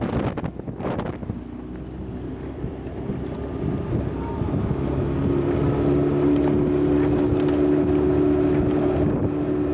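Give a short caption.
Outboard motor of a boat following a rowing eight.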